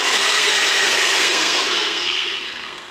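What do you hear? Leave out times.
Electric blender running hard, mixing a piña colada. It is pulsed.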